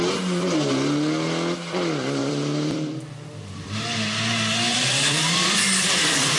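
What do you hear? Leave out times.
Rally car engine revving hard and changing gear repeatedly.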